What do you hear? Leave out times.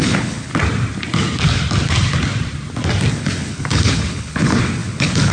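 A basketball being dribbled hard on a hardwood gym floor: a steady, rapid run of bounces that goes on without a break.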